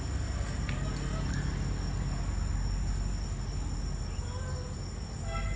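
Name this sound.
rooster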